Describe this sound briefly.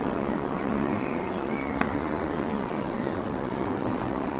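Steady, rumbling wind noise on the microphone.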